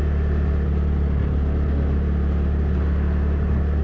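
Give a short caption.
Motorcycle being ridden at a steady speed on the road: a steady low engine and road rumble with no change in pace.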